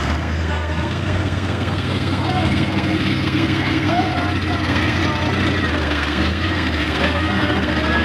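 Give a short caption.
An engine running steadily with a low drone, under the chatter of a crowd of onlookers.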